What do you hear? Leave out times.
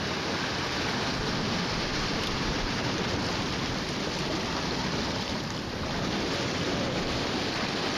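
Sea surf washing against a rocky shoreline.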